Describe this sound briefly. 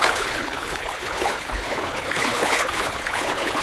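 River water flowing fast along a flooded street, a steady rush of running water that surges unevenly.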